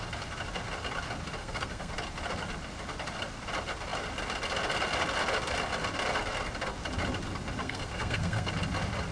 Early Morning Storm, Houston, Texas - Early Morning Storm
A bit of thunder and raindrops falling on a metal awning over our front porch.
Sony PCM D50